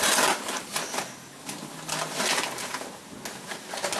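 Wrapping paper and a paper gift bag crinkling and rustling in short, irregular bursts as a cat noses and burrows through them. The loudest bursts come in the first half second and again about two and a half seconds in.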